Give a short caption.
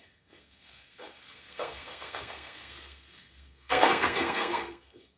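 Loose plastic Lego pieces being handled, rattling and clattering in several separate bursts.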